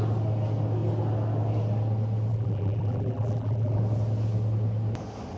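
A steady low hum, like a ventilation or climate-control unit, runs under faint room noise. It cuts off suddenly with a click about five seconds in.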